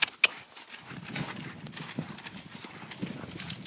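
Hoofbeats of horses trotting over snowy, icy, muddy ground: a few sharp clicks in the first half second, then softer, uneven thuds.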